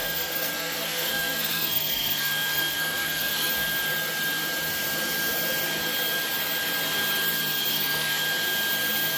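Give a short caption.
Dyson V11 Extra cordless stick vacuum running steadily.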